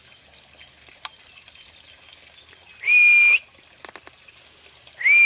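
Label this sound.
whistle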